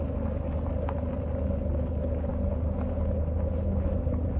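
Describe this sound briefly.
Car engine running at low speed, heard from inside the cabin as a steady low rumble with a constant hum.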